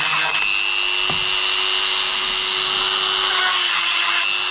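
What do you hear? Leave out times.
Small handheld corded rotary tool running at high speed, a steady high-pitched whine, its bit working against a steel engine front plate. The pitch sags slightly now and then as the bit bites.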